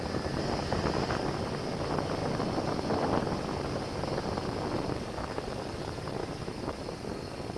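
Quad bike pulled by a four-dog sled team along a gravel track: tyres crunching on gravel under a steady low mechanical rumble, easing off slightly near the end.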